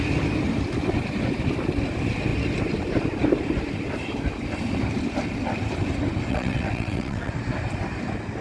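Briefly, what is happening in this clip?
Passenger coaches of a steam-hauled train rolling steadily past at close range.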